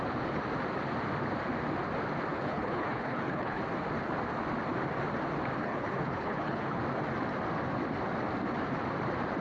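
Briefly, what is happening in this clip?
Small waterfall cascading over boulders in a stream: a loud, steady rush of water.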